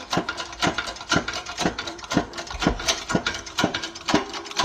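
Hand-pumped hydraulic press being pumped in steady strokes, with sharp clicking about twice a second and a faint squeak, as it slowly presses a new front wheel bearing into the steering knuckle.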